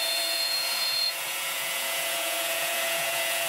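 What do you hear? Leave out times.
Avid Pro 4848 CNC router's spindle running steadily as its bit cuts a circular groove into HDPE plastic, a steady whine over the hiss of a vacuum hose held at the cut.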